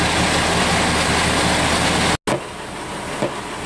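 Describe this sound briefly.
Grain mill running as it grinds grain into meal: a loud, steady mechanical rumble with a rapid clatter.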